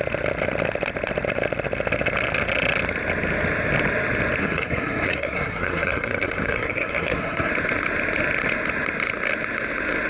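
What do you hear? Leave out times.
Steady, muffled running of the jet-ski engine that drives the flyboard, dull with little treble, overlaid by constant rubbing and knocking close to the microphone.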